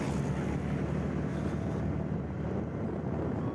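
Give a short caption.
Motorcycle engine running steadily while riding along, with wind noise on the microphone.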